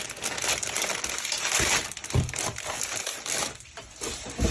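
Packaging crinkling as products are handled, with three dull knocks of things being set down on a desk.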